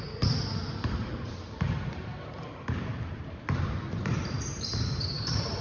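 Basketball being dribbled and bounced on a court, with sharp bounces at an uneven pace of roughly one a second, and short high squeaks of sneakers on the floor in between.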